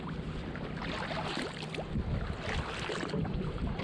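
Kayak paddle strokes: the blades dip and pull through the water with a few irregular small splashes and drips, over a low steady hum.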